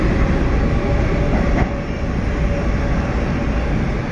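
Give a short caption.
New York City Subway R188 train moving along the platform.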